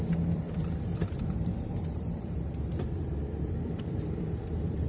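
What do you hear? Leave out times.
Car engine and tyre noise heard from inside the cabin while driving.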